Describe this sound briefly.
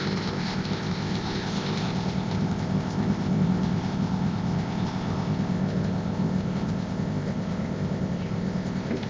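Shop-built circular sawmill running with a steady engine drone.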